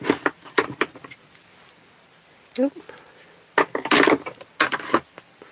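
A rubber stamp and a clear acrylic stamping block being handled on a craft desk: a few light clicks, then a cluster of louder knocks and taps about three and a half seconds in.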